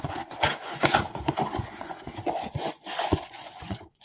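Cardboard mega box being opened and its foil-wrapped card packs pulled out: irregular crackling, scraping and rustling of cardboard and wrappers that stops about four seconds in, then one last click.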